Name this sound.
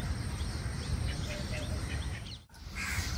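birds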